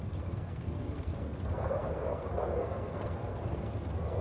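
Jet noise from an F-16AM Fighting Falcon's Pratt & Whitney F100 turbofan as the fighter manoeuvres overhead: a steady rumble that grows louder about two seconds in.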